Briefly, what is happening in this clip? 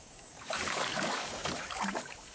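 Water sloshing and swirling beside an aluminium jon boat where an alligator has rolled under.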